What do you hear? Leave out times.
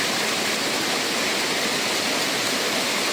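Shallow rocky stream rushing steadily over small cascades.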